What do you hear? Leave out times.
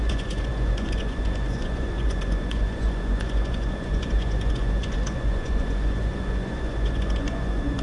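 Computer keyboard being typed on in scattered runs of keystrokes, over a steady electrical hum and a faint high-pitched whine.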